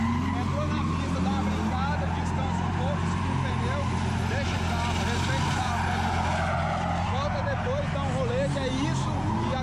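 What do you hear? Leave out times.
Turbocharged BMW 328's engine running steadily at idle, with repeated short tyre squeals from a car drifting through the whole stretch.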